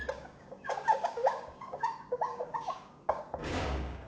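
Marker pen squeaking on a whiteboard as a word is written: a quick run of short squeaks that rise and fall in pitch, then a soft rushing sound near the end.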